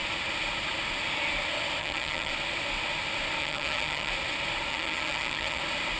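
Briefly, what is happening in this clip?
River water rushing steadily through a rocky canyon stream, an even hiss that holds unchanged.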